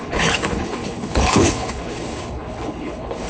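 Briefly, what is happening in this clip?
A few brief knocks and thumps of things being handled on a table.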